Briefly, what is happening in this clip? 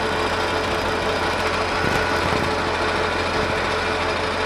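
Metal lathe running steadily under power, its motor and gear train giving a steady whine.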